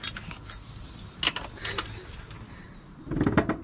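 Steel spanners clinking against each other in a tool roll, then a 14 mm spanner knocking onto and working the bottom rear-shock bolt of a Honda C90: a few sharp metallic clicks spread out, with a louder scuffle near the end.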